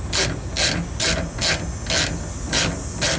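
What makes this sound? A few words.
ratchet wrench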